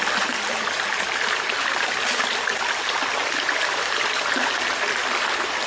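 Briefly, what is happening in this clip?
Steady rush of a stream's flowing water, with faint scattered clicks over it.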